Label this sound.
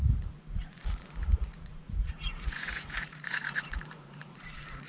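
fishing reel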